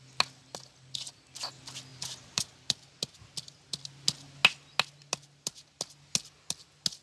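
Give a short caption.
Stone pestle pounding fresh red chillies in a stone mortar (Indonesian cobek and ulekan).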